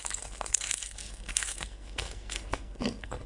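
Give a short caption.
Plastic lollipop wrappers crinkling and being torn open close to the microphone, a dense run of crisp crackles.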